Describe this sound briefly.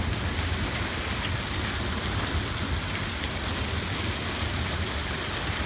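Heavy thunderstorm rain falling steadily, with a constant low rumble underneath.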